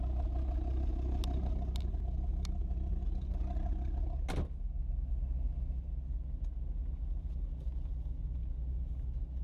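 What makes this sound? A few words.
car engine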